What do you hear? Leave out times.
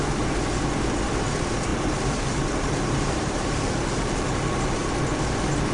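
Gleaner F combine shelling corn, heard from inside the cab: a loud, steady machine noise from the engine, threshing cylinder and corn head, with a steady high whine running through it.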